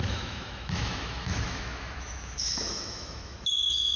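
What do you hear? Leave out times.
Basketball bouncing on a sports hall floor as players dribble and pass, irregular low thumps that echo in the large hall, mixed with short high squeaks of sneakers on the court.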